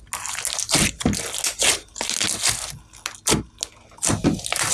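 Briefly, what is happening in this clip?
Hands kneading and squeezing a large mass of glossy slime mixed with clay: wet squelches and sharp clicking pops of trapped air, in bursts.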